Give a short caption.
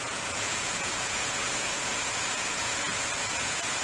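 Automatic car wash gantry running over a car.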